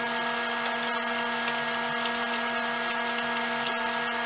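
Steady hiss from a lit gas stove burner under a wok of boiling water, with two faint ticks near the end.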